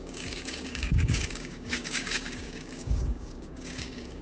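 Oven-dried onion slices crackling and crunching as they are crushed between the fingers, with a couple of dull knocks about one and three seconds in. The crisp crackle is the sign that the onion is fully dried into crunchy onion vathal.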